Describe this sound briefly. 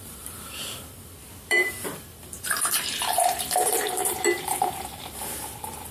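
A beer bottle being opened and poured.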